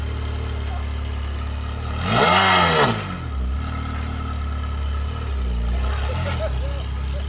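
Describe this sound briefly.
Ferrari V8 engine idling.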